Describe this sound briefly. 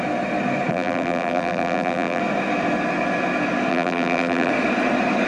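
HO-scale model diesel locomotive and its passenger coaches running along the track, a steady running noise that grows slowly louder as the train approaches.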